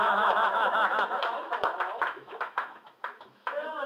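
Audience laughing together, then scattered clapping that breaks in about one and a half seconds in and thins out, with one sharp knock in the middle. A voice starts speaking again near the end.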